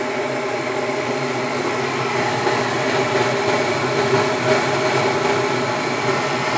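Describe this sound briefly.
Lennox gas furnace running with its burners lit: a steady mechanical hum with a thin high tone.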